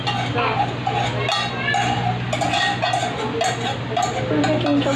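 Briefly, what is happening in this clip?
A utensil scraping and tapping against the inside of a pot as thick chocolate syrup is scraped out, in a run of short, irregular scrapes and clicks, over a steady low hum.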